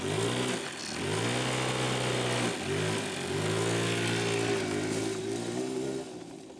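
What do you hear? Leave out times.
Motor scooter engine revving as it pulls away.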